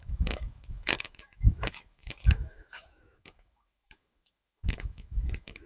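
Footsteps of someone walking on a hill path, with knocks from a handheld camera: irregular short thumps and clicks about twice a second, pausing briefly midway.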